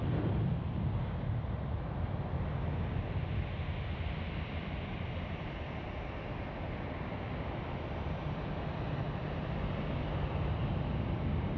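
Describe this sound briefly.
Jet engines of a Boeing 737 airliner at takeoff thrust as it lifts off and climbs away, a loud, steady rushing noise.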